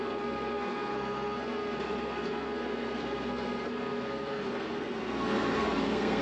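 Kubota tractor's diesel engine running steadily under way, growing louder with more low rumble about five seconds in.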